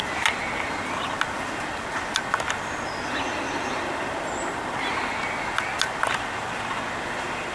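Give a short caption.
Scattered sharp clicks, about a dozen, irregularly spaced over quiet outdoor ambience, with faint bird calls now and then.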